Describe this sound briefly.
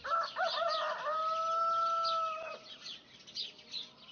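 Night-time crickets chirping in a steady, fast-pulsing high chorus.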